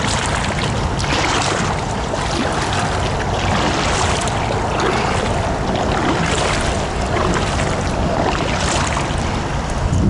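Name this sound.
kayak paddle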